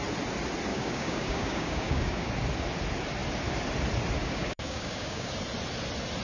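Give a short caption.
Muddy floodwater and debris flow rushing through a village: a loud, steady rushing noise of churning water.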